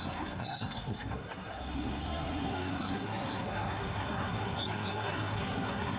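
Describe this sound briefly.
Caterpillar D6R XL bulldozer's diesel engine running hard.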